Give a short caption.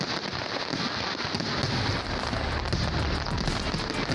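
Fireworks display: a dense, continuous stream of bangs and crackles from bursting aerial shells.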